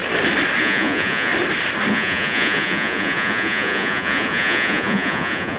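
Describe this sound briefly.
Wind rushing over a helmet camera's microphone during a fast mountain-bike descent, with the Santa Cruz Nomad's tyres on dry dirt and the bike rattling in frequent short knocks over rocks and bumps.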